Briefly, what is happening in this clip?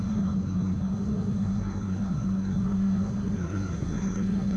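Electric motor and propeller of a solar-powered model airplane running steadily, with a whine and a rushing noise of air.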